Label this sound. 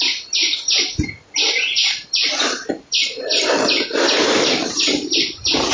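digging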